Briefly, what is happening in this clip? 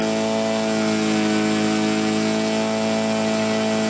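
Zenoah Titan 62 two-stroke gasoline engine on a giant-scale RC plane on a ground test run. It is throttled up to a steady high rev and held there.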